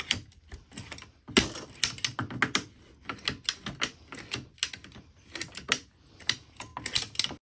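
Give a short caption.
Vintage ratcheting PVC pipe cutter being pumped through a PVC pipe.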